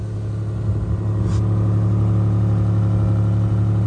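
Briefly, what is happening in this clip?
1997 Toyota 4Runner's 3.4-litre V6 (5VZ-FE) idling steadily after a cold start.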